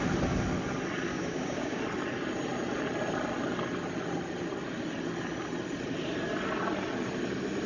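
News helicopter flying overhead: a steady drone of rotor and engine.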